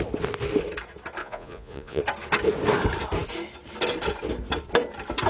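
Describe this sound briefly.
Metal clicking, knocking and scraping from a catalytic converter exhaust clamp being worked loose by hand and tool.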